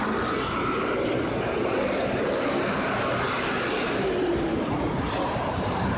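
Loud, steady noise of busy street traffic, a dense wash of passing vehicles with no single event standing out.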